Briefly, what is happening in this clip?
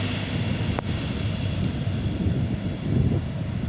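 Diesel engines of a DB Class 612 tilting diesel multiple unit running under power as it pulls away.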